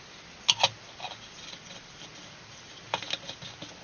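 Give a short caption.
Light plastic clicks and knocks as a funnel is lifted off a clear plastic water reservoir and a plastic screw lid is put on and turned.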